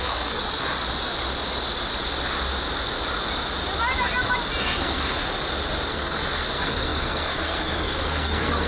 Busan Museum of Modern Art 3